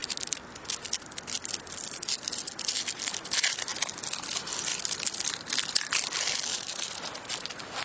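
A foil-and-paper wrapper crinkling and crackling as a coffee cube is unwrapped by hand, a dense run of small crackles.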